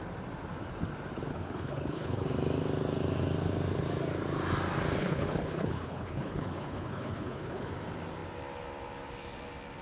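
Road traffic: a vehicle engine running close by, with one vehicle passing about four and a half seconds in, then quieter street noise after a sudden drop about five and a half seconds in.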